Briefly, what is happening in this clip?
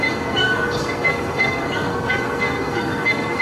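Ambient soundscape.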